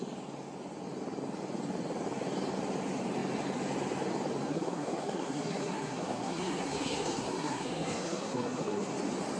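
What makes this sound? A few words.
helicopter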